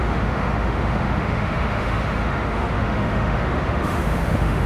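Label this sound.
fire truck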